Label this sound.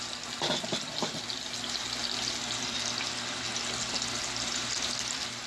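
frying chicken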